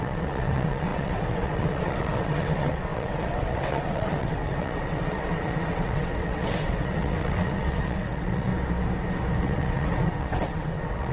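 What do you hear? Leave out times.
KRL commuter electric train running at speed, heard from the front cab: a steady low rumble with occasional sharp clicks as the wheels cross rail joints.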